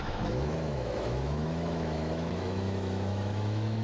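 Straight-piped Cummins L10 straight-six of an ERF E10 tipper truck, heard from inside the cab, running without a silencer while pulling uphill. The revs rise and fall twice in the first second and a half, then settle into a steady pull with the pitch slowly climbing.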